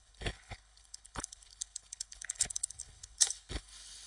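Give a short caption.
Computer keyboard typing, faint: a few scattered keystrokes.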